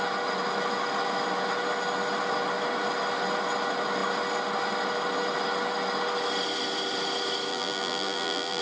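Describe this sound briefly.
Metal-cutting lathe running at 755 rpm as the tool turns down a metal bar: a steady machine hum with a few held tones and a cutting hiss.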